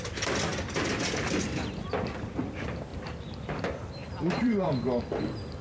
Parc des Arènes de Cimiez, Nice, France - Dog walkers and wood pigeons
Dog walkers talking to their dogs, wood pigeons talking to each other, children kicking footballs in the distance.
Recorded on Zoom H4n internal mics
14 March, 10:18